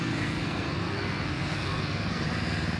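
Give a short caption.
A column of motorcycles riding slowly past one after another, their engines running at low revs.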